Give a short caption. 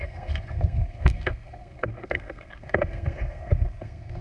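Underwater water noise heard through a GoPro's waterproof housing.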